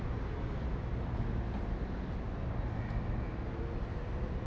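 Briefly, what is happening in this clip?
Steady city traffic noise heard from a moving bicycle, with a heavy low rumble and no distinct single event.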